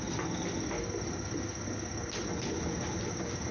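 Light clicks and knocks as a leather-hard clay pot is handled on a potter's wheel head, the clearest about halfway through. A faint steady high-pitched whine runs underneath.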